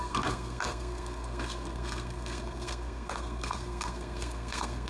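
A spoon stirring wet wheat-flour and jaggery-water batter in a stainless steel bowl: soft squelching broken by irregular sharp clicks of the spoon against the steel, over a low steady hum.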